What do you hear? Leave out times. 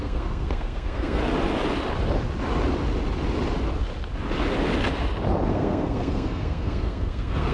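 Strong wind buffeting the microphone of a camera carried down a snowboard run, with surges of a snowboard's base and edges scraping over packed snow.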